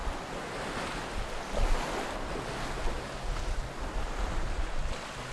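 Seawater rushing and washing past a sailing yacht's hull under sail, with wind gusting on the microphone.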